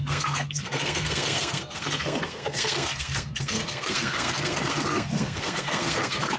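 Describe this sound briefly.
Thin plastic sheet crinkling and rustling as it is wrapped around a rolled sandwich and pressed tight by hand.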